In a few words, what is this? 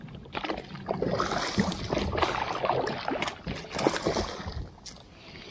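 kayak paddle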